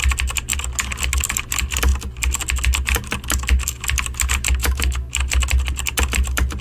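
Computer keyboard typing: rapid, irregular key clicks over a steady low hum.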